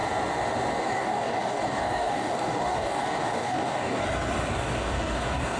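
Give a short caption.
Handheld hot-air tool blowing steadily, a continuous airy whir with a steady hum in it, heating a colored-pencil layer on canvas so it can be blended.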